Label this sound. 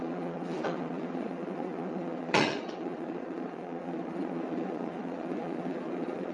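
metal clanking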